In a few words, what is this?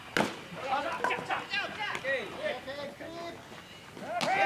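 baseball bat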